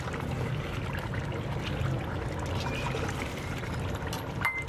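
Beef frying in thick masala gravy in a large aluminium pot, sizzling and bubbling as a long metal slotted spoon stirs through it, with scrapes of the spoon and a sharper clink against the pot near the end.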